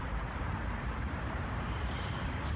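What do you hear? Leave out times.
Steady outdoor city noise: a low, unbroken rumble of road traffic mixed with wind buffeting the microphone.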